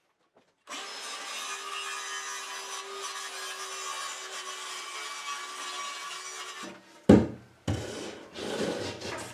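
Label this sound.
power saw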